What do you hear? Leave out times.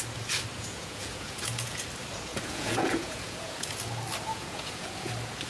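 A knife cutting into the stalk of a bunch of green ash plantains and hands of fruit being pulled free: scattered faint cuts, snaps and rustles.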